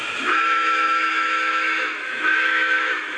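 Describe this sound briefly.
Steam whistle of an O scale three-rail model steam locomotive's sound system: three blasts of a chord-like multi-tone whistle, a long one, a short one.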